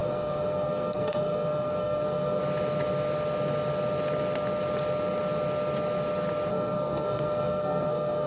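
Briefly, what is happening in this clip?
Small metal parts clinking and tapping as a winch solenoid pack on its steel bracket is handled and worked on by hand, with nuts and washers knocking against the bracket and bench.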